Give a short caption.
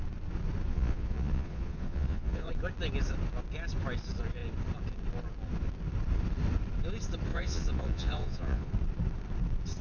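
Steady road and engine noise of a car cruising at highway speed, heard from inside the cabin as a loud, even low rumble.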